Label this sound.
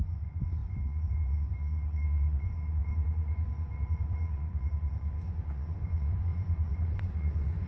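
train horn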